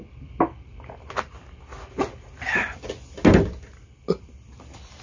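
A person gulping a drink from a plastic bottle: a run of short swallowing sounds about once a second, with one louder thud about three seconds in.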